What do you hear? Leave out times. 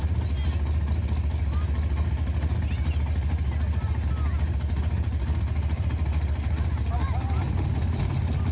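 Fourth-generation Chevrolet Camaro's V8 idling loudly with a deep, steady rumble.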